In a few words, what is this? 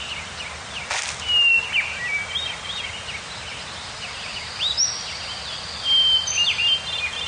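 bird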